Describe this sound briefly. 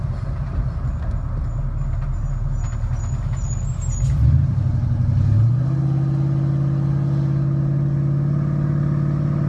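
Swapped 6.0-litre LQ9 V8 of a GMC Sierra pickup, heard from inside the cab while driving.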